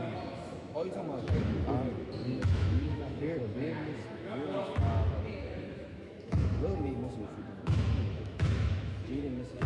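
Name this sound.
basketball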